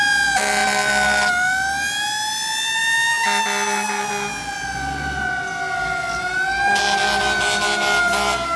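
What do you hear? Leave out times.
Fire engine's mechanical siren wailing: it winds up quickly and coasts slowly down, again and again.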